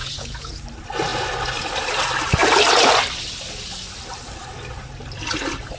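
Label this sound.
ocean waves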